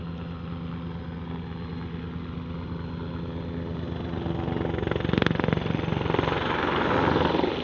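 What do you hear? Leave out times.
Eurocopter Tiger ARH attack helicopter in flight.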